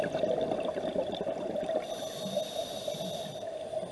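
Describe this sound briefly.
Scuba diver breathing through a regulator underwater.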